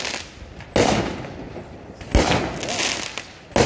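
Fireworks going off: four sharp bangs about a second and a half apart, each trailing off over about a second.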